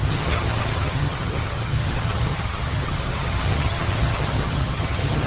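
Wind on the microphone: a steady rushing noise with a low, uneven rumble of gusts buffeting it.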